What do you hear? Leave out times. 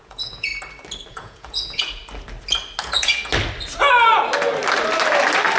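Table tennis rallies: the plastic ball clicks sharply off bats and table in quick, uneven series. Each rally ends in applause and shouts from the crowd in a reverberant hall.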